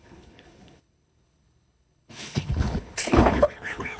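After a moment of silence, a wooden interior door bangs and thumps loudly several times, the hardest hits about a second and a half before the end and again near the end.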